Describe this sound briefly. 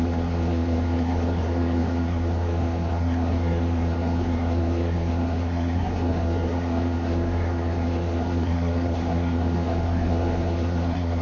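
Farm tractor engine running at a steady speed, heard close up from the hood beside the exhaust stack: a constant low drone that holds an even pitch throughout.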